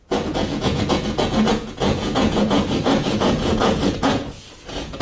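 Hand sheetrock saw (drywall jab saw) cutting through a gypsum drywall panel, in rapid back-and-forth strokes that start about a third of a second in and ease off briefly near the end.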